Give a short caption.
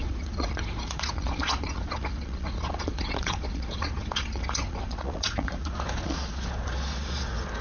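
A person biting and chewing pepperoni pan pizza close to the microphone, with wet mouth clicks and smacks scattered throughout.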